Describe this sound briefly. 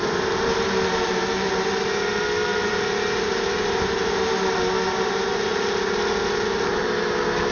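Small FPV racing quadcopter's brushless motors and propellers heard from the onboard camera.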